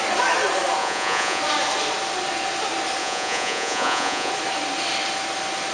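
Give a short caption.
Indistinct voices of several people talking in a large indoor hall, over a steady high-pitched hum.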